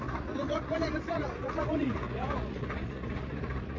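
Tractor diesel engine running steadily in a low, even pulse, with men's voices talking over it.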